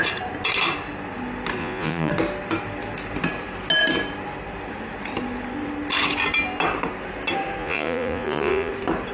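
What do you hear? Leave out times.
Metal spoons and chopsticks clinking against glass bowls and a hot pot as people eat, in scattered clinks and small clusters of knocks, some leaving a brief ringing tone.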